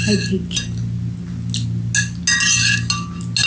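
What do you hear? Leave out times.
Metal spoon clinking and scraping against a ceramic plate while breaking up food, with a series of sharp, ringing clinks scattered through.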